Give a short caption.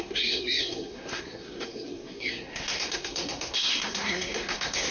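Birds chirping in short repeated bursts over low cooing.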